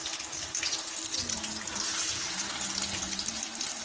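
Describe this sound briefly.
Marinated fish pieces sizzling in hot oil in an iron kadai, a steady dense crackle of spitting oil.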